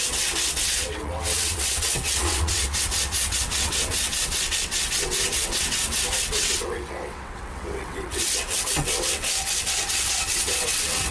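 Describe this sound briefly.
A flat abrasive stone rubbed in quick, even back-and-forth strokes across the cast-iron top face of an Austin A-series 1098cc engine block.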